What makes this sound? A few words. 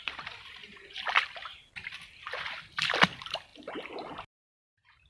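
wading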